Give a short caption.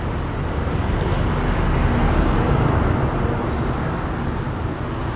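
Road traffic passing close by: a steady rush of cars and motorbikes with a heavier vehicle among them.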